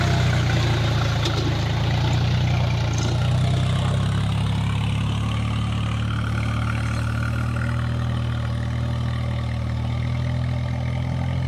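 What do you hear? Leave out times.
Swaraj 735 FE tractor's three-cylinder diesel engine running steadily under load as it works through a flooded paddy field.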